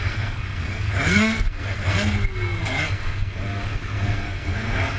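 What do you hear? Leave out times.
Motocross bike engine being ridden hard on a dirt track, over a steady low rumble. It revs up.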